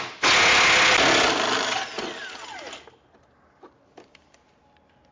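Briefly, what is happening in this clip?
Cordless power tool spinning a socket to run 18 mm nuts off the bumper studs. It makes two runs.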